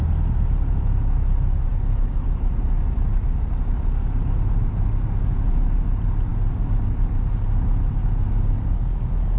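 Toyota 80 Series LandCruiser engine running steadily at low revs, heard from inside the cabin as the 4x4 wades slowly into floodwater.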